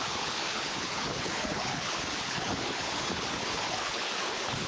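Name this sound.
ocean surf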